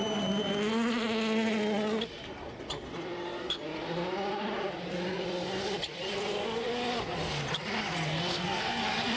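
World Rally Car 1.6-litre turbocharged four-cylinder engines, driven flat out on a gravel stage. The engine note climbs and falls again and again through gear changes, with several sharp cracks along the way. The loudness drops suddenly about two and a half seconds in as the engine sound changes.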